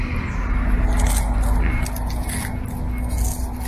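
Outdoor street background: a steady low rumble of road traffic with a faint hum through the first half, and light rustling and handling ticks.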